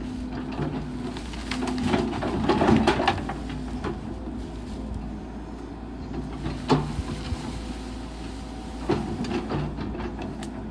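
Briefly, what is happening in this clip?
Sumitomo SH130 excavator's diesel engine running steadily while its bucket tears at brush and branches, with sharp snaps and knocks now and then.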